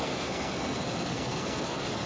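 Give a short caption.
Loaded freight cars rolling past at close range: steady clatter of steel wheels over the rail joints, with thin high wheel squeal now and then.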